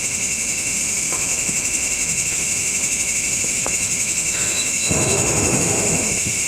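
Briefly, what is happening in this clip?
Crickets chirring steadily in a continuous high drone.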